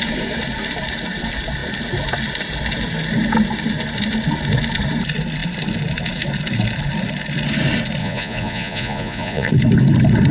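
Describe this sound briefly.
Underwater sound of a scuba diver's regulator exhaling.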